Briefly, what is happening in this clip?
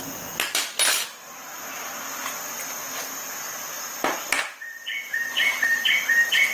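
Steady high insect chirring, like crickets, with scattered sharp clicks and clinks.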